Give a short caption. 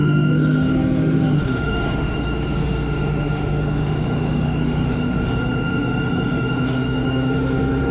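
Bus engine and drivetrain heard from inside the saloon while under way.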